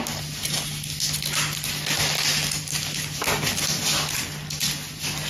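Small scissors snipping at the foil wrapper of a trading-card booster pack, with the foil crinkling as it is handled; a few sharp snips and clicks stand out, the loudest a couple of seconds in.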